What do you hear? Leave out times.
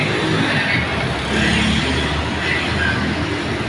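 Restaurant ambience.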